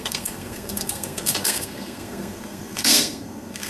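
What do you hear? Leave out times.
Hand ratchet wrench clicking as a threaded part is backed out.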